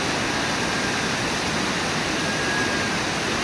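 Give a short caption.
Brooks Falls, a river waterfall, pouring and rushing in a steady, unbroken roar of white water.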